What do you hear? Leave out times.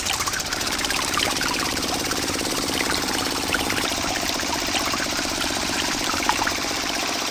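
Small electric motor switched on.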